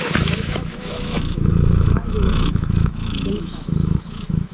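Long-haired grey cat purring close up; the purr swells about one and a half seconds in.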